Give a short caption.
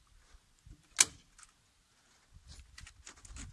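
Arrow T50 hand staple gun firing staples through chicken wire into wooden studs.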